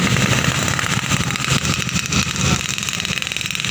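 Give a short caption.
Traffic on a steep hill bend.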